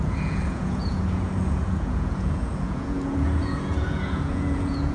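Outdoor background: a steady low rumble of distant traffic, with a few faint, short high chirps.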